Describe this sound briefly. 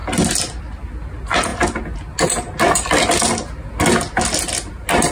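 Dog treats rattling and clattering inside the hard plastic cylinders of a dog puzzle toy as a dog noses and tips them, in repeated bursts of clicks with short quiet gaps, treats dropping onto the plastic base, and the dog crunching treats.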